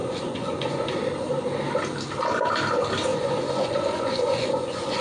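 Three-bladed razor scraping through long head hair on a gel-lathered scalp in many short, scratchy strokes, with one louder scrape about two and a half seconds in.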